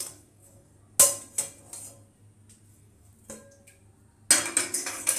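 Stainless steel cookware clanking as the steel pan used as a lid is lifted off the cake on the stove: one sharp metal clank about a second in, a few lighter knocks, then a longer stretch of clattering near the end.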